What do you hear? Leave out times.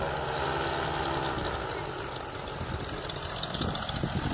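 Simonini 200 two-stroke paramotor engine and propeller on a trike, running with its pitch sagging as the throttle comes back on a low pass.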